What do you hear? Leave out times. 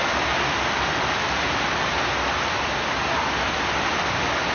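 Steady rain falling, an even dense hiss that holds level without distinct drops or changes.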